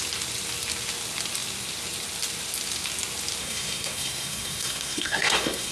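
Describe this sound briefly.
Food frying in a skillet on the stovetop: a steady sizzle with scattered crackles and pops.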